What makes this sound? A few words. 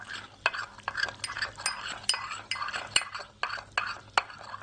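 caramel sizzling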